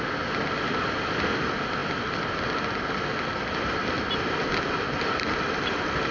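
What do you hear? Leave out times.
A vehicle on the move.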